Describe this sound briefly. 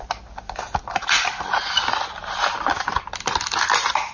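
Hands handling small plastic containers and trinkets over a bowl of slime: scattered clicks, taps and crinkles with quiet gaps between.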